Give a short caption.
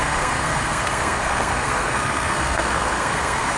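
Steady traffic noise, a dull rumbling road hum.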